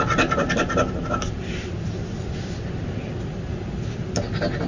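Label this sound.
scratch-off ticket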